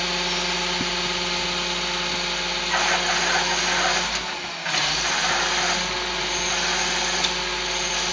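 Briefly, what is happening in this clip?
Rear-loading garbage truck's engine and hydraulic compactor running with a steady whine.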